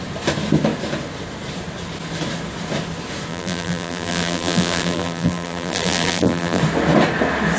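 Wrapping paper and ribbon rustling as a gift-wrapped shoe box is unwrapped, with a few light knocks of the cardboard box being handled. The rustling grows busier in the second half.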